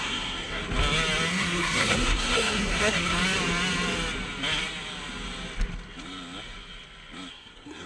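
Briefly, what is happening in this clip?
KTM 125 SX two-stroke single-cylinder motocross bike engine ridden hard, revs rising and falling repeatedly as the rider accelerates, shifts and rolls off.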